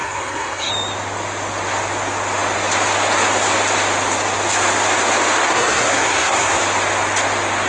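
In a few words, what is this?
ocean waves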